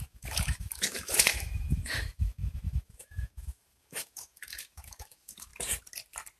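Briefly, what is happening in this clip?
Dachshund wading and dunking its head in shallow water.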